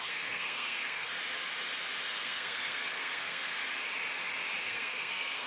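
Wet-and-dry shop vacuum running steadily as its hose nozzle is worked over old marine carpet: a steady rush of air, with a high airy whistle that sets in just after the start and fades shortly before the end.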